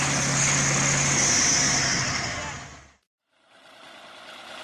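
Large articulated diesel tractor's engine running loud and hard. It fades and cuts off about three seconds in, and after a short gap a smaller farm tractor's engine runs more quietly.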